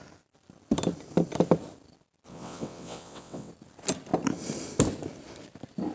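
A heavy wooden gate and boards being pushed and handled: a string of wooden knocks, scrapes and rattles, with a cluster of knocks about half a second in and the sharpest knock about three and a half seconds in.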